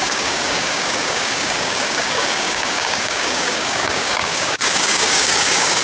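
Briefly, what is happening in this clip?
Steady rush of running water from the Bigăr waterfall and its shallow stream, running low.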